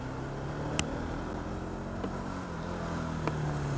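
Bajaj Pulsar 200NS single-cylinder engine running at low revs in slow traffic, with a steady hum that rises a little in the second half, under a wet hiss. Three sharp ticks cut through it, the loudest about a second in.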